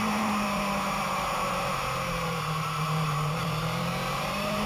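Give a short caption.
Motorcycle engine heard from on board at racing speed, over heavy wind noise.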